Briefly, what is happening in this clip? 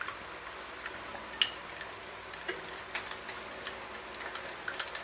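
Water pouring from a plastic bottle into a glass of ice.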